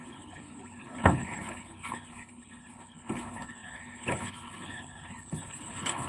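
Knocks and bumps on a small wooden boat as a fisherman works a pole and net rope against the side. The loudest knock comes about a second in, with quieter ones roughly every second after it.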